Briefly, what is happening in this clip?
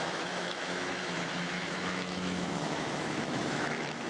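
Several sand track racing solo motorcycles with single-cylinder engines running flat out around the oval.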